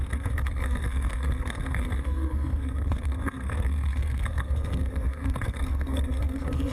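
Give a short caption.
Heavy wind buffeting on the bike-mounted camera's microphone, with tyre and trail rumble from a Trek Remedy mountain bike descending a dirt trail at speed.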